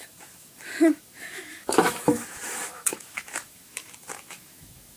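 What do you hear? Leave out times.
Close handling noise at the microphone.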